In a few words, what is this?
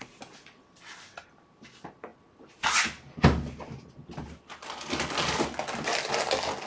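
plastic bag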